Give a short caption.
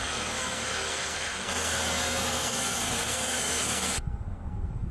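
Table saw running and cutting through a wooden board.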